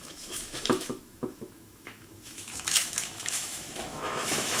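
Comic books being moved and set down on a desk: soft rustling and crinkling with a few light knocks.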